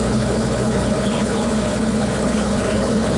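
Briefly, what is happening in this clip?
Diamond DA40's four-cylinder Lycoming IO-360 engine and propeller running steadily in flight, an even drone heard from inside the cockpit.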